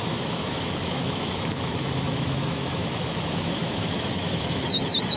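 Coach bus's diesel engine running with a steady low hum. Birds chirp in quick repeated notes from about four seconds in.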